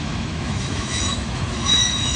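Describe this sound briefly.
Freight train of flatcars and tank cars rolling past: a steady low rumble of wheels on rail.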